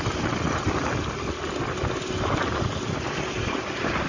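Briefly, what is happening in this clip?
Wind rushing over the microphone together with the steady road noise of a moving vehicle.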